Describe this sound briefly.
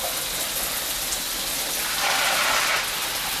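Shower running: falling water hisses steadily and splashes onto the tiled shower floor and a mushroom growing tray.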